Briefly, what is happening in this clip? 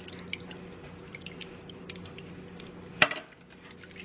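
Water dripping and splashing in a sink as wet makeup brushes are handled in their soaking water: many small scattered drips.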